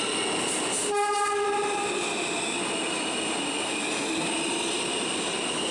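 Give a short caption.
R160 subway train entering an underground station.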